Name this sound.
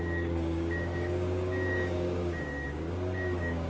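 ladle carrier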